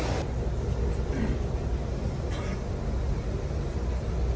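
Steady low rumble and hiss inside a moving passenger train car; the hiss drops away abruptly about half a second in.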